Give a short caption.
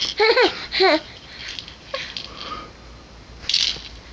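A young child laughing and babbling in short, high-pitched bursts, with brief pauses between them.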